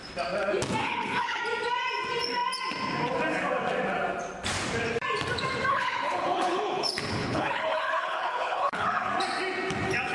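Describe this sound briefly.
A basketball being dribbled on a hardwood gym floor during play, with sneakers squeaking on the court and players' voices calling out between bounces.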